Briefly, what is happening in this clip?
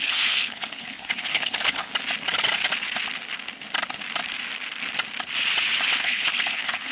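Specialized Epic Pro mountain bike descending dirt singletrack at speed: a steady rush of tyre noise on the trail, full of crackles of grit and small stones and clicks and rattles from the bike.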